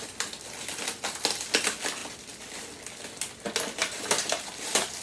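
Clear plastic packaging crinkling and rustling as a sleeve of waffle cones is worked open by hand, with irregular sharp crackles throughout.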